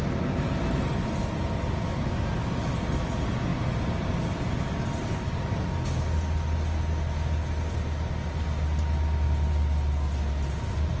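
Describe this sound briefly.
Interior sound of a 2001 Gillig Low Floor transit bus under way.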